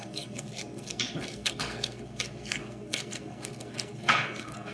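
Plastic disposable gloves crinkling against soft bread dough as hands knead and round it into a ball, a fast, irregular crackle of small clicks. Near the end, a louder rustle and a sharp knock.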